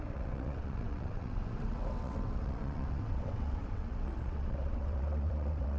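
Traffic noise heard from a moving motorcycle: a steady low rumble of the motorcycle's engine and wind on the microphone, among the noise of other vehicles on the street.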